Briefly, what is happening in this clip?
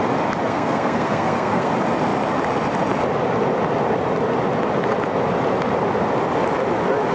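Fast-flowing floodwater rushing past, a steady, unbroken wash of water noise.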